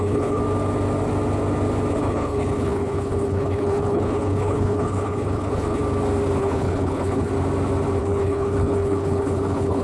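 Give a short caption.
Tractor-powered wheat thresher running steadily as wheat is fed into it, together with the tractor's engine: a loud, even mechanical drone with a hum whose pitch wavers slightly.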